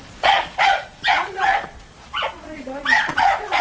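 A dog barking repeatedly, with about eight short barks at irregular intervals.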